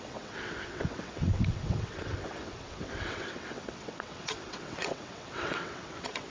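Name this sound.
clicks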